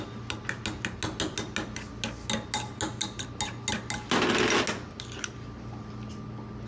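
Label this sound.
stirring utensil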